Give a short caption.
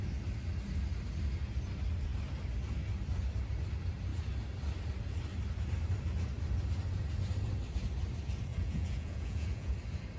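Freight train's boxcars and tank cars rolling past: a steady low rumble of steel wheels on the rails.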